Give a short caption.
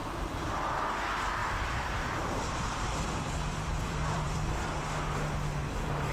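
Self-serve car wash foam brush spraying coloured foam onto a truck's paint: a steady, loud hiss of pressurised foam and water, with a faint low hum that comes and goes.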